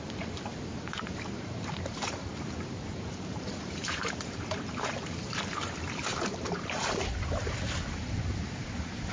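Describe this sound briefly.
Shallow stream water running over stones.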